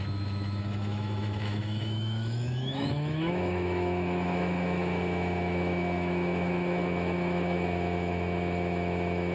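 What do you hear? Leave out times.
Scorpion 4020-10 brushless electric motor turning an 11x10 APC propeller on a Kyosho Spitfire 50 EP model plane, heard from a camera in its cockpit.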